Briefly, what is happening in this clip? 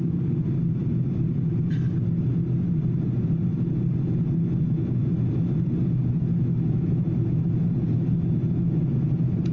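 Steady cabin noise inside a Boeing 777-200 in flight: an even, low rumble of jet engines and airflow heard from a window seat over the wing.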